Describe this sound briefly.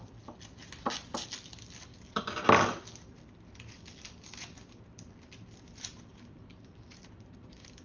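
Onion being peeled with a kitchen knife over a wooden cutting board: scattered light clicks, crinkles of dry skin and small knife taps.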